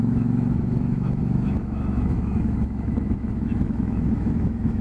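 Motorcycle engine running at riding speed with wind noise, heard from the rider's camera. The engine's hum is steady at first and grows rougher and less even about two seconds in.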